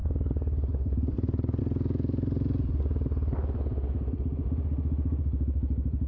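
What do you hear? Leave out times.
ATV engine running under way on a dirt trail.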